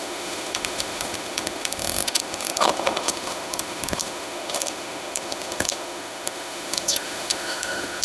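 Scattered metallic clicks and knocks of hand tools and loose metal parts while a Shindaiwa EG16 generator's alternator housing is taken off the engine. The loudest knocks come about two and a half seconds in and about seven and a half seconds in, the second followed by a quick run of small clicks.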